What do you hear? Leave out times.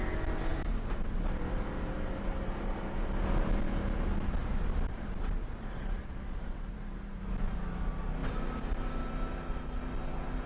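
Shelby GT350's V8 engine at racing speed, heard from inside the car: the revs climb through the gears.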